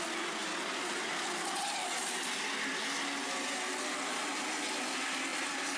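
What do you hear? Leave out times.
A pack of Legends race cars running at speed on the track, their Yamaha four-cylinder motorcycle engines revving high. Several engine notes overlap, each rising and falling as the cars pass.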